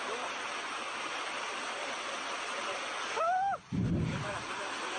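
Steady rushing roar of a muddy flash flood carrying debris. About three and a half seconds in, a person's short cry rises and falls over it; the sound then breaks off briefly and comes back with a low thud.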